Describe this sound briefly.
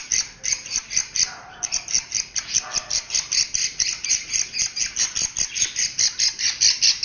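Budgerigar chicks squawking.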